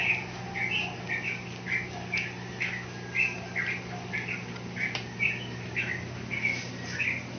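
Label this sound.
bird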